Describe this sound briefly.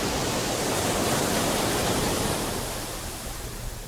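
Ocean surf at the shore.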